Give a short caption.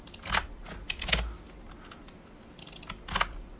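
Computer keyboard keystrokes, scattered and irregular, one or two clicks at a time with short pauses between.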